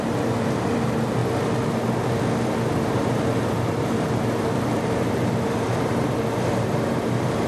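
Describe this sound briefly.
Loud, steady machinery hum: a constant low drone with a steady higher tone over a rushing noise, with no change in pitch or level.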